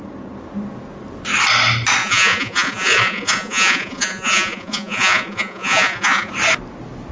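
Hand file scraping back and forth across a steel pincer half in about a dozen quick strokes, roughly two a second. The strokes start about one and a half seconds in and stop about six and a half seconds in.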